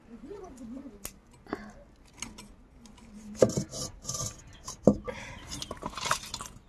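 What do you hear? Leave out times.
Hands working pieces of goat offal in a steel bowl of water: scattered splashes and knocks against the metal bowl.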